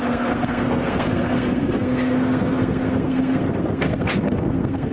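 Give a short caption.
Gakunan Railway 7000 series electric train running, heard from inside the car.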